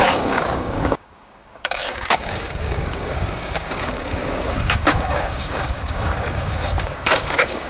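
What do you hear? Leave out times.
Skateboard wheels rolling on a concrete skatepark surface, with several sharp clacks of the board hitting the ground, some in quick pairs, as tricks are popped and landed.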